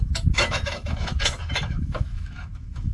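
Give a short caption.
Irregular metal clicks, clinks and scrapes as a spacer and bolt are worked by hand into a Jeep JL Wrangler's factory upper control arm mount, knocking against the steel drop bracket.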